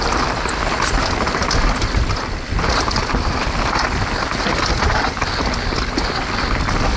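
Wind buffeting a helmet-mounted action camera's microphone during a fast mountain-bike descent. Over it come frequent short rattles and knocks from the bike jolting over rough ground.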